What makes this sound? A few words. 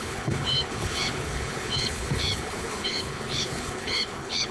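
bird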